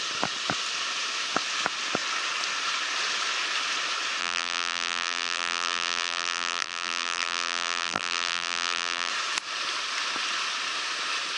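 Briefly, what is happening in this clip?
Swollen creek in flood, fast brown water rushing and churning around tree trunks with a steady rushing noise.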